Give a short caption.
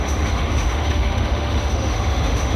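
Class 46 diesel locomotive 46 034, with its Sulzer 12-cylinder engine, working a 40-wagon freight down the Lickey Incline with the wagon brakes pinned for the descent. A steady low rumble of engine and rolling wagons grows gradually louder as the train comes nearer.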